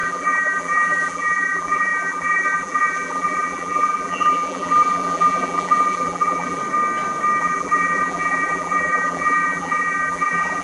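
Level crossing warning bell ringing steadily at about two strokes a second, each stroke fading before the next, while the barrier is down to warn of a train.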